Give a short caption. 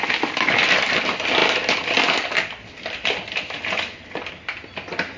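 Crinkling and crunching from dry canary egg-food ingredients and their packets being handled and mixed by hand.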